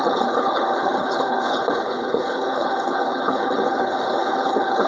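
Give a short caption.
Alstom Citadis Dualis tram-train running along the track, heard from the driver's cab.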